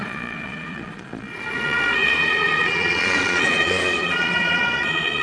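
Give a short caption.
Two-tone sirens (German Martinshorn) of several fire engines on an emergency run, each stepping between a high and a low tone, the horns overlapping out of step.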